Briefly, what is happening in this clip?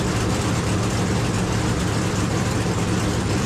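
A ProCharger-supercharged drag car's engine idling loudly, heard from inside the cockpit.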